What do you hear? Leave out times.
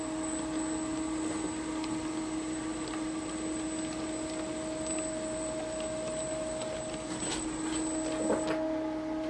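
Electric motors and gearing of two Aristo-Craft E8/E9 G-scale model diesel locomotives humming steadily with a held tone as they run along the track, with a few light clicks from the wheels and couplers.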